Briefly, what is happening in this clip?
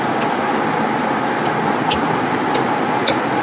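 Computer keyboard keystrokes: a dozen or so short, sharp clicks at irregular spacing while a command is typed, over a steady background hiss.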